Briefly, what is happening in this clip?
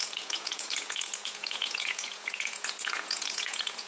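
Fizzing crackle of tiny bubbles bursting at an aquarium's water surface, a dense run of soft irregular clicks, over a faint steady hum.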